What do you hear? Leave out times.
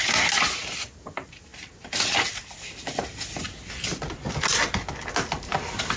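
Packaging being handled: cardboard sliding and rubbing as the box is opened.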